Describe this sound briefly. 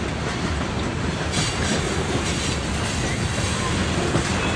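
Covered hopper cars of a potash freight train rolling past steadily: a continuous rumble of steel wheels on rail, with irregular clicks and clacks as the wheels cross rail joints.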